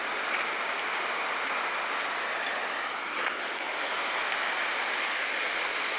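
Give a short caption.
Steady rushing wind and road noise.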